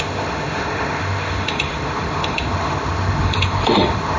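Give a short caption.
Computer mouse clicks, single and in quick double pairs, over a faint hiss.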